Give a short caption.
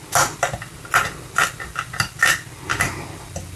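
Steel lock pick scraping and clicking on the pin stacks of a 5-pin Schlage lock cylinder held under tension.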